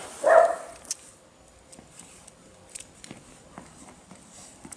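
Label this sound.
dog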